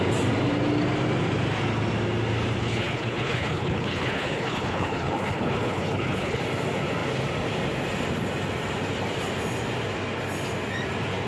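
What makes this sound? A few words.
freight train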